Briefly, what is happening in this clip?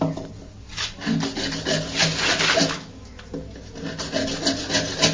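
Hacksaw cutting through a PVC pipe in quick back-and-forth strokes.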